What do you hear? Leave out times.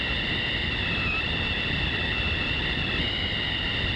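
Electric motor and propeller of a Skywalker model plane running at steady throttle, a high whine that wavers slightly, heard from the on-board camera with wind rushing over its microphone.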